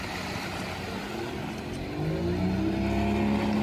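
Outboard engine of a small passenger speedboat running offshore, coming in about one and a half seconds in and growing steadily louder as the boat approaches. Under it, small waves wash onto a sandy beach.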